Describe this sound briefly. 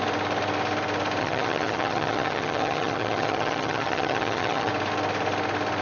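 Film projector running.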